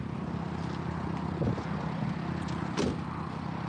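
The small engine of a Daihatsu Hijet kei truck idling steadily, with a sharp knock about three seconds in.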